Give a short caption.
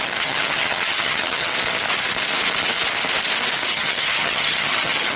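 A Geisha 500-shot firecracker string going off on the ground: a continuous rapid rattle of hundreds of small bangs, too fast to count, without a break.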